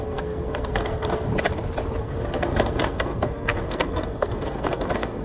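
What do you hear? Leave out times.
Marti rental electric scooter in motion.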